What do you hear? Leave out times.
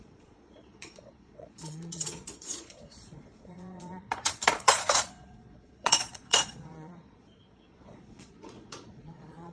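Stainless steel forks and spoons clinking and clattering as they are dropped into a plastic cutlery tray in a drawer, in several short bursts with pauses between.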